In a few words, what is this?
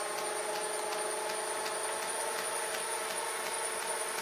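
lathe motor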